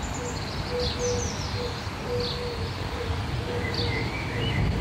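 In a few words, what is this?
bird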